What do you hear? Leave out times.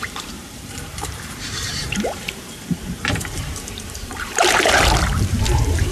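Hooked barramundi splashing at the surface.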